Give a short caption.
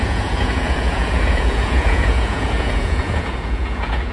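Passenger train passing close by at speed.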